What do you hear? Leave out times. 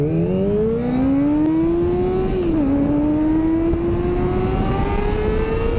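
Kawasaki ZX-25R's 250 cc inline-four engine pulling away hard.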